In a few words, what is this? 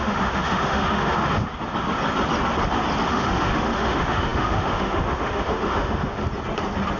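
steam train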